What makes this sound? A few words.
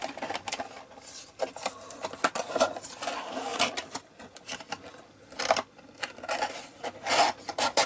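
cardboard box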